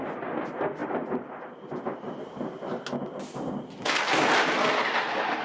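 Thunder from a severe thunderstorm, rumbling and crackling continuously, swelling louder about four seconds in.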